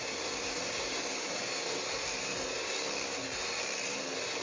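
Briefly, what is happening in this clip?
Electric hand mixer running steadily at one speed, its beaters whipping thick cake batter in a stainless steel bowl.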